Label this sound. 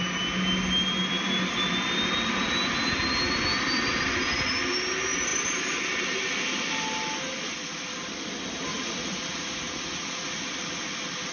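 APU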